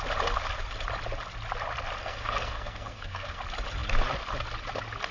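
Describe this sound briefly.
Water splashing and dribbling as tambaqui thrash in a seine net held in shallow pond water.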